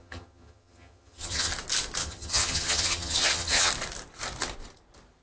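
Foil wrapper of a Panini Phoenix football card pack being torn open and crinkled by hand, starting about one and a half seconds in and stopping near the end.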